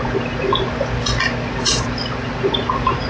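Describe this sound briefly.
Close-up chewing of a fried chicken wing: scattered wet mouth clicks and small crunches.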